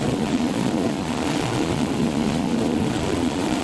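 Small waterfall pouring over rock into a pool: a steady rushing noise with a low rumble.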